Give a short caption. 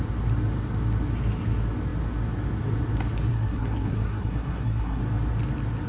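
Steady low mechanical rumble with a constant hum, like a running engine, with a few faint clicks.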